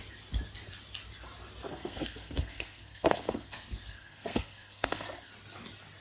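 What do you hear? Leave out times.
Red slime being squeezed, stretched and pressed by hand, giving irregular small clicks and pops of trapped air.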